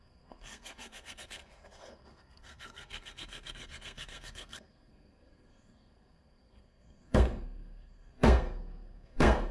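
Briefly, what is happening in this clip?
Hand-sanding of a coffee grinder's metal bowl: rubbing strokes with scattered clicks and taps, later two short hissing stretches.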